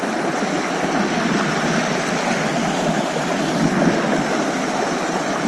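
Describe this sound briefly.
Shallow, rocky trout creek running over stones: a steady rush of flowing water.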